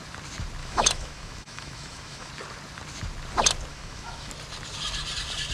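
Gusty hurricane wind on the microphone, a steady low rumble, with two short sharp swishes, about a second in and again about two and a half seconds later.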